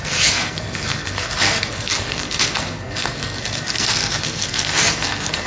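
A white plastic courier mailer bag being crinkled and torn open by hand, with irregular rustling and ripping of the plastic.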